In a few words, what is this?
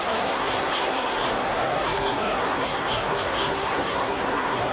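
birds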